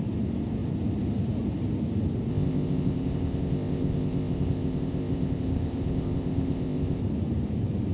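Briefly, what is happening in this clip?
Steady low rumble of jet engines and rushing airflow heard inside an airliner's passenger cabin in flight.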